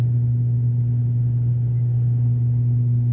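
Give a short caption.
Cabin drone of a high-wing turboprop airliner in its climb after takeoff: a loud, steady low propeller hum with a fainter hum an octave above it, over the rush of air and a thin high whine.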